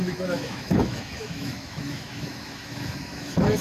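A single sharp knock about a second in, from the aluminium mast-case truss being worked into place against the crossbeam, with low men's voices around it and a man starting to speak near the end.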